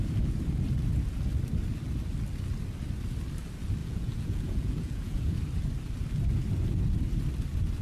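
Thunderstorm: steady rain with a continuous low rumble of thunder that eases about three and a half seconds in and builds again near the end.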